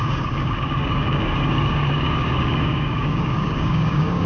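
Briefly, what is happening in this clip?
Big-block V8 of a Super DIRTcar dirt modified running steadily at low pace-lap speed, heard from inside the cockpit.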